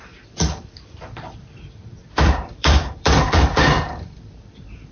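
Kitchen knife chopping raw chicken on a cutting board: one knock about half a second in, then a quick run of about five sharp knocks about two and a half seconds in.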